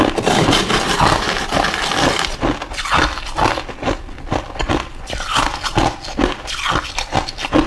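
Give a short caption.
Finely crushed ice chewed by a person close to a clip-on microphone: rapid, continuous hard crunches.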